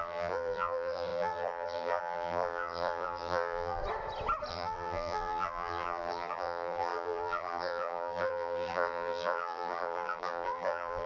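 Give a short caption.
Many dogs barking at once, a steady din of overlapping barks with no let-up.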